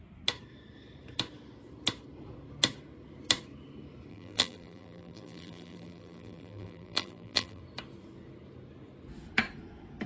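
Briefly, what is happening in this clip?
Ceramic knife chopping mushrooms on a cutting board: about fourteen separate, sharp knocks of the blade hitting the board, spaced unevenly.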